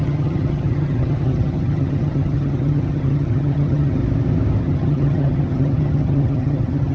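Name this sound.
air dryer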